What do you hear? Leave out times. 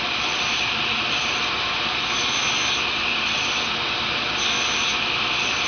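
Tool and cutter grinder grinding the carbide tip of a boring bar: a steady grinding hiss.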